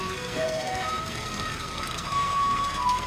No. 42號, Fuhou Street, North District, Hsinchu City, Taiwan - East Fountain in the Moat Park
Along the water's edge in the moat park, a basic fountain splashes near a bridge. A garbage truck plays its tune as it drives down the street. Unidentified animals make a ruckus from several floors up inside an apartment building. Stereo mics (Audiotalaia-Primo ECM 172), recorded via Olympus LS-10.
臺灣省, 臺灣